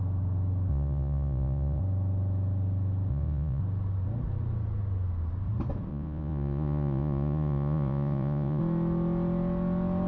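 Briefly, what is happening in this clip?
Subaru WRX STI's turbocharged flat-four engine with an aftermarket Invidia exhaust, heard from inside the cabin while accelerating hard through the gears.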